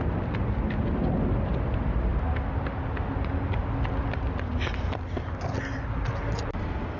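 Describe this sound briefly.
Running footsteps on a gravel path, a string of short sharp crunches, over a steady low outdoor rumble.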